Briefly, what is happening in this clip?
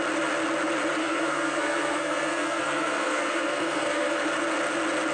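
Deckel FP1 milling machine running steadily with its spindle turning an edge finder: an even machine hum with a few held tones and no change in speed.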